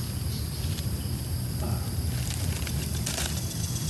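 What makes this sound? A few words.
rustling leaves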